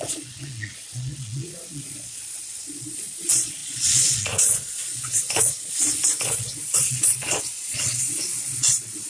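Steel spatula scraping and clinking against a steel kadai as chopped tomatoes are stirred and fried in oil, over a faint sizzle. The sharp clinks come in a run of about eight from a third of the way in to near the end.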